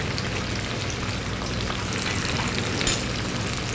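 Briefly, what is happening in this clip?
Batter-coated tilefish rolls deep-frying in hot oil: a steady sizzle with a couple of sharper crackles.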